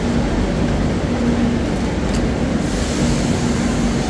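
Madrid Metro train standing at an underground platform, its equipment humming steadily under station noise, with a short click about two seconds in and a hiss that comes in at about three seconds.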